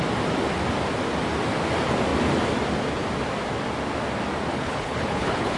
Lüdao Township, Taitung County - Next to a large cliff
Next to a large cliff, sound of the waves, Traffic Sound
Zoom H2n MS +XY
Taitung County, Taiwan, October 2014